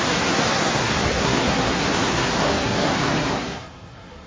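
Steady, loud rushing beach noise with no distinct events: the open-air hiss of wind and surf. It drops away abruptly about three and a half seconds in, leaving a much quieter background.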